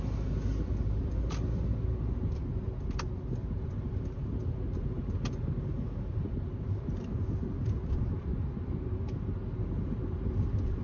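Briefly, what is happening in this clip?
Steady low rumble of a car travelling on a highway.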